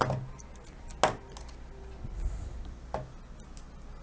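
A few light, sharp clicks of small repair tools being handled, the loudest about a second in, over a faint low hum.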